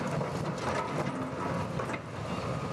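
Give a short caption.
Caterpillar 329E hydraulic excavator working a heap of broken concrete: its diesel engine running under load while the bucket scrapes and clatters through the rubble.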